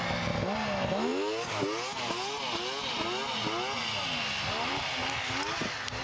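Snowmobile engines running close by as sleds pass, the engine note rising and falling over and over, about twice a second. Near the end the engine note gives way to a rough, uneven rushing noise.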